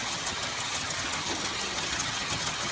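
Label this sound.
model train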